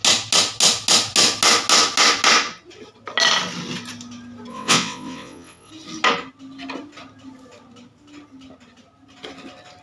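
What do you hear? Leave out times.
Small hammer tapping nails into a wooden bird-cage frame: two taps.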